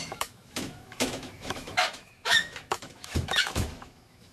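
Glass railing panel knocking and scraping against the aluminum rail tracks as it is lifted and set into place: a string of sharp clunks with brief ringing, and two heavier thunks about three and a half seconds in.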